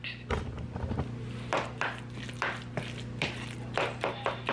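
Black plastic spoon tapping and scraping against a ceramic plate while mashing and stirring salmon croquette mixture: sharp, irregular taps that come faster near the end, over a steady low hum.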